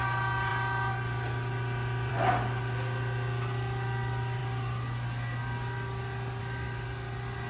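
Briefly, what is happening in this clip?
Ermak Power Bend Falcon CNC hydraulic press brake running idle.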